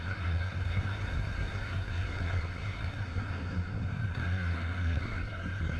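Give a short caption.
Racing kart engine running hard, heard from the driver's seat.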